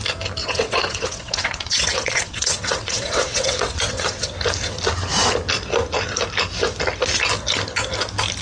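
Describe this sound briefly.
A wooden spoon and a plastic spoon clicking and scraping against a bowl as spicy octopus rice is stirred and scooped, with bites and chewing in between.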